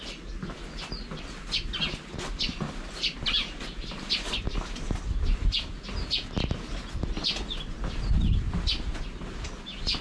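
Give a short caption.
Small birds chirping, many short high calls scattered throughout.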